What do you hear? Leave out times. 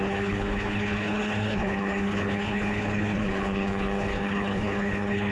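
Honda CBR250RR (MC22) 250 cc inline-four race engine at high revs on track.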